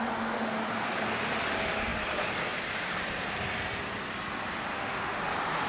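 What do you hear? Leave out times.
Road traffic on a city street: about four vehicles pass in turn, each rising and fading away.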